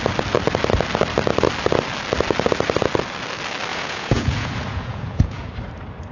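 Fireworks going off: a rapid string of many sharp pops for about three seconds, then the noise dies away, broken by two single loud bangs about a second apart.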